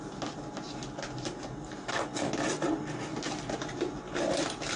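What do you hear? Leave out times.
A cat digging into a cardboard box of cat-food pouches with its head and paws. It makes irregular crinkling, scratching rustles, with bursts of quicker crackling now and then as it works at the packets to pull one out.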